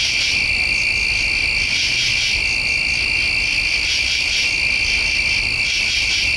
night insects in my mothers yard, abington, ma
insects and a distant train recorded in the side yard of my mothers house in abington, ma, on the south shore outside of boston
Abington, MA, USA, 18 September